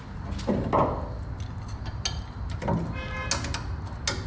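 Light metal clinks and knocks as a hook is hung on the front suspension to hold up a brake caliper, with a thump about a second in and a brief metallic ring about three and a half seconds in.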